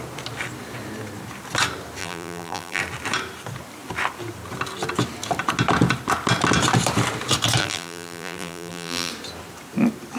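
Irregular clicks and light knocks of metal chainsaw parts being handled as the cylinder is worked down onto the crankcase of a Stihl MS 391, clustering thickly about halfway through.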